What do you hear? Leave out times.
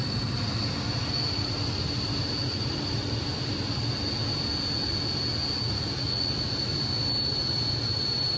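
Twin Turbomeca Marboré turbojets of a Morane-Saulnier MS.760 Paris, heard from inside the cockpit: a steady high whine over a low rumble.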